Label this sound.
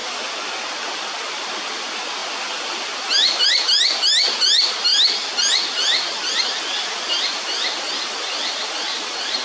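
bird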